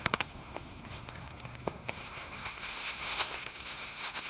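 A few sharp pops from a crackling wood fire, then a plastic bag crinkling as it is handled, from about three seconds in.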